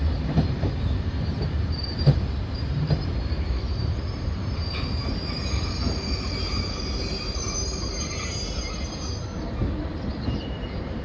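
TGV inOui high-speed train rolling slowly past along the platform, with a steady low rumble and a few knocks in the first few seconds. A high-pitched metallic squeal comes in about five seconds in and fades out a little before ten seconds.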